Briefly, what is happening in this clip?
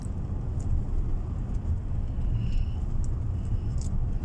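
Steady low road and engine rumble inside the cabin of a moving SUV, with a few faint clicks.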